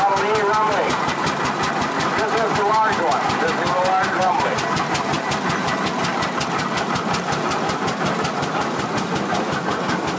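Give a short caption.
Large early gasoline prairie tractor engine running, its firing strokes heard as an even, rapid beat as the steel-wheeled tractors pass.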